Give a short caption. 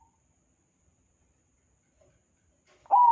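Zebra dove (perkutut) cooing.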